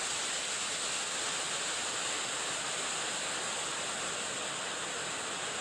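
Wind blowing through reeds, a steady rushing hiss. A brief click near the end.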